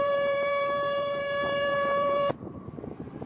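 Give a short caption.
Steady high-pitched jet turbine whine on an airfield flight line, a single held pitch with bright overtones.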